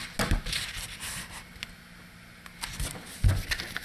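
Pages of a thin children's picture book being flipped and turned by hand: soft paper rustles with a couple of light knocks, one about half a second in and one near the end, and a short quiet gap in the middle.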